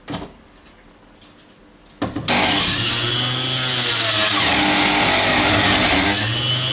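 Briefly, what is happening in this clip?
A few clicks and knocks as the appliance is handled.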